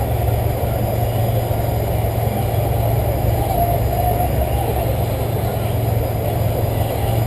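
Car engine idling, heard from inside the cabin as a steady low hum over a soft rumble.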